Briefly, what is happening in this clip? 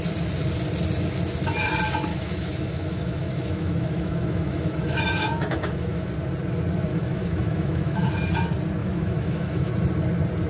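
Capsicum and tomato pieces sizzling in a cast-iron pan while a metal spatula stirs them.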